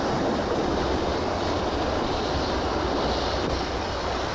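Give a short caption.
Cable wakeboard system running as its overhead cable pulls a rider out of the water and away.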